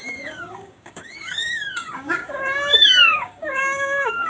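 Mother cat meowing repeatedly: about five drawn-out meows that rise and fall in pitch, some overlapping, as she calls for her newborn kittens.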